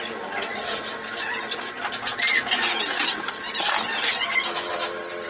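Light clicks and taps of a steel ruler and pencil being handled and set down on a wooden board, the sharpest tap about four seconds in, with a short high squeaky chirp in the background about halfway through.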